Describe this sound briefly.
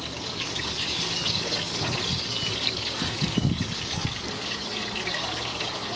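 Open wood fire blazing under a cooking pot: a steady rush with fine crackling.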